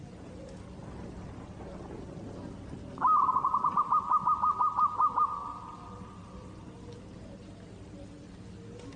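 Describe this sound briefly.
Zebra dove (perkutut) cooing.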